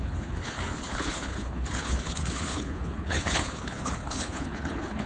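Plastic bags crackling and rustling in a few short bursts as they are handled and packed, over a steady low rumble.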